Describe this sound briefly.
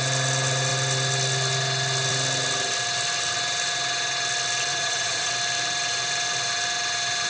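Small metal lathe running with a steady motor whine while it turns a threaded brass part.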